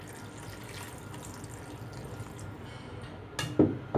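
Water poured from a bowl into a steel pan of cooking cucumber pieces, splashing and filling for about three seconds; this is the water for the curry's gravy. A few sharp knocks follow near the end.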